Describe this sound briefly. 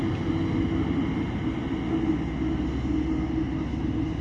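Heavy mining haul trucks' diesel engines running steadily as the trucks drive by on a dirt haul road.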